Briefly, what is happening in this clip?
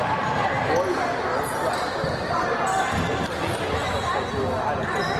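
Sounds of a basketball game in a gym: the ball bouncing on the hardwood court amid indistinct voices of players and spectators calling out, echoing in the large hall.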